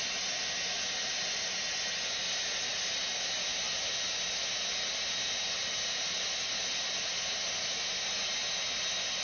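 Handheld hair dryer running steadily, blowing air: an even rushing hiss with a thin high whine over it.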